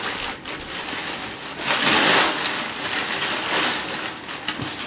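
Crinkling and rustling of white gift wrapping and a bag being rummaged through and pulled about, with scattered small clicks; loudest around two seconds in.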